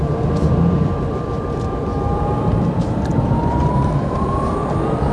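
Camsys CEVO-C SE electric microcar pulling away and gathering speed, heard from inside the cabin: a steady low road rumble under a high whine that rises slowly in pitch as the car accelerates.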